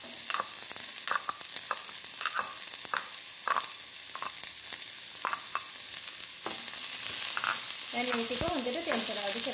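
Chopped red onions sizzling in hot coconut oil in a metal wok, a steady hiss with frequent sharp crackles; near the end a slotted spoon starts stirring them through the oil.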